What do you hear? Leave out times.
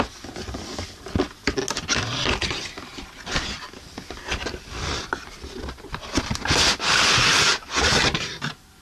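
Cardboard toy box being handled and opened by hand: scattered taps, knocks and rustles.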